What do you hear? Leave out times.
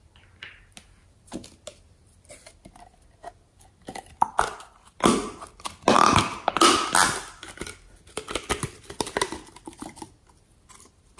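Clear slime squelching, with sticky pops and crackles, as it is squeezed out of a plastic tube and handled.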